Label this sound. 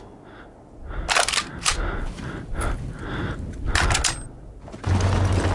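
gunfire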